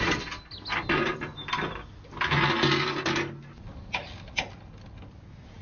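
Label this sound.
metal hatch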